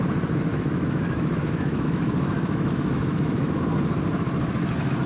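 Cycle kart's small engine idling steadily, a fast even putter.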